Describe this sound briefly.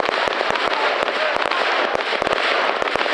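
Aerial fireworks going off in a dense, unbroken run of bangs and crackling.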